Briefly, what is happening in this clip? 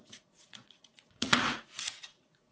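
A sheet of origami paper being folded and creased by hand: irregular crackling and swishing as it is bent, slid and pressed flat, with a few louder sharp creasing strokes.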